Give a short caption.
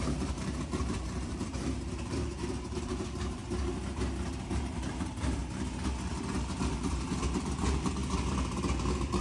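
Dirt-track race car engine running on open exhaust, a loud, steady low rumble.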